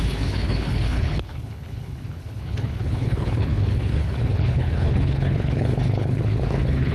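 Swollen, muddy floodwater of a river rushing past, a steady heavy low rumble. It cuts out sharply about a second in, then builds back up over the next couple of seconds.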